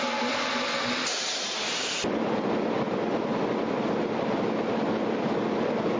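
Large 1050 PS Deutz ship's diesel engine: a loud hiss with a faint whine for about two and a half seconds, then abruptly the heavy, dense clatter of the engine running steadily.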